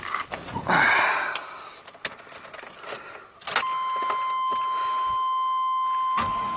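Keys rattling and clicking at the ignition of a 1995 Chevrolet Silverado as the key is put in and turned. About four seconds in, a sharp click is followed by a steady high-pitched warning tone from the dash, and near the end a low rumble comes in under it.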